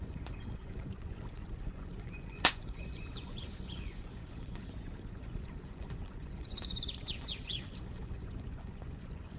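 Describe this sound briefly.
A bonfire burning with a steady low rush and three sharp, loud pops.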